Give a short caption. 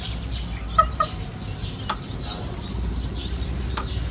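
Bantam chickens clucking: short, scattered clucks.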